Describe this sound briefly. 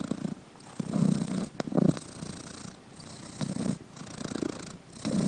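A domestic cat purring, the purr swelling and fading in a regular rhythm.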